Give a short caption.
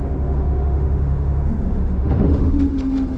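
Front-load garbage truck running with its packer working: a steady low engine and hydraulic rumble.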